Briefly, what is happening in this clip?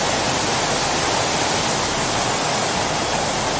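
Floodwater rushing from a large concrete dam's open spillway gates and crashing into spray below, a steady, unbroken rushing noise.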